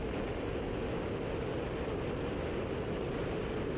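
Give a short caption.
Kawasaki Z750's inline-four engine running at road speed, mixed with heavy wind rush over the microphone.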